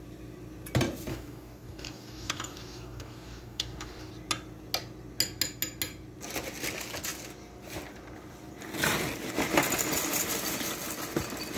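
A few sharp clinks of crockery and cutlery, then dry cereal squares poured rattling into a ceramic bowl for about four seconds, stopping suddenly near the end.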